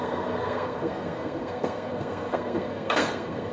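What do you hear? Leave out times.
Steady low drone of a truck cab's interior while driving.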